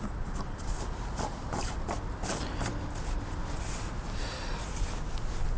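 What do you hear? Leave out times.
Handling noise at a coolant expansion tank: a scatter of sharp plastic clicks and short scrapes as a block tester is lifted out and the tank's screw cap is put back and turned, over a steady low hum.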